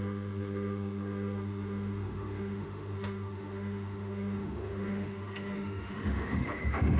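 Gorenje front-loading washing machine humming steadily as the drum turns, with two faint clicks. About six seconds in, the motor's whine starts rising as the drum speeds up into the spin, and a loud rumbling and knocking from the drum follows about a second later.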